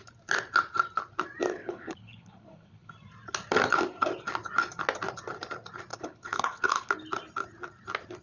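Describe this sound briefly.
Close-miked biting and chewing of clay pipe pieces: a dense run of sharp crunches and clicks.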